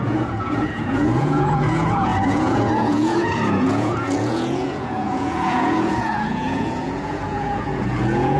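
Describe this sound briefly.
Car doing donuts.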